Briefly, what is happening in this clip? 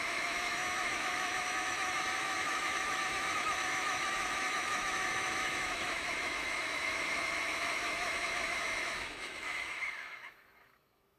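Onboard sound of an RC monster truck driving on a dirt road: a steady whine from its motor and gears that rises and falls gently with speed, over a hiss from the tyres on gravel.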